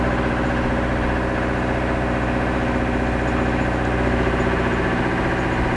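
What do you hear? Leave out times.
Tugboat's diesel engine running steadily, heard from on board, a low hum made of many even tones.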